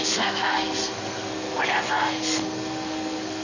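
A distant train horn holds a faint, steady chord of low tones, with two short bursts of soft whispering over it, one at the start and one about two seconds in.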